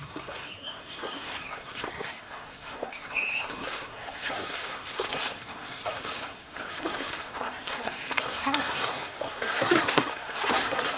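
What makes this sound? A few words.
water splashing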